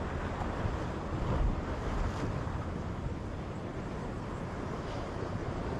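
Ocean surf washing against shore rocks, with wind rumbling on the microphone.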